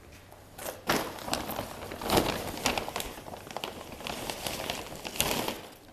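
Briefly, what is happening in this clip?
Crinkling and rustling as a bag of potting mix is handled and the mix is tipped into the garden box, with many small clicks.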